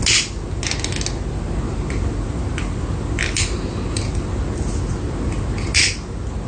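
Three short, sharp, crisp snaps a few seconds apart, with a brief patter of small clicks after the first, from craft materials being handled.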